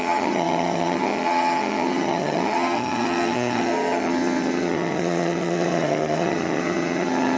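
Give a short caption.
Wright chainsaw cutting through a large log under heavy load. The engine's pitch sags and recovers in slow waves as the bar bites.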